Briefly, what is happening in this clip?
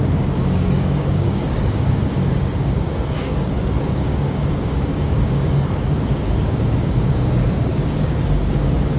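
An insect chirping steadily.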